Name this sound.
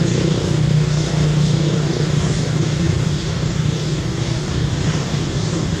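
engine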